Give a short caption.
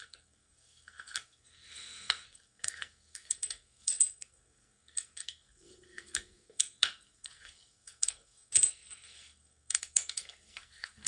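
Loaded 7.62x39 brass cartridges clinking against each other as they are picked up and set down: many separate sharp metallic clicks, some with a short high ring, with a few soft rustles between them.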